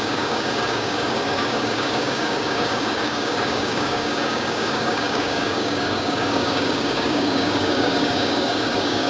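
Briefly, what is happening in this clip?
South Bend lathe running and single-point cutting an Acme thread on a steel rod: a steady mechanical whir of motor and gearing with cutting noise.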